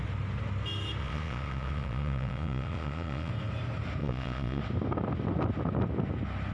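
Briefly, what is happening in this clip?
Auto-rickshaw's small engine running steadily, heard from inside its open cabin.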